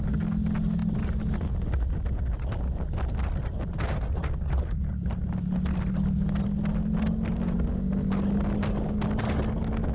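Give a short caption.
Wind buffeting the microphone of a moving Honda ST1100 Pan European motorcycle, with the bike's V4 engine note underneath.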